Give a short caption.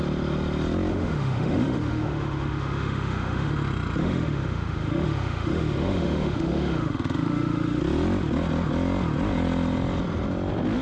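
Honda CRF450R's single-cylinder four-stroke engine running under load as the dirt bike is ridden.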